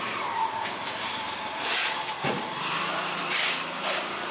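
Steady street background with vehicle noise, broken by a few brief sounds about two, three and a half and four seconds in.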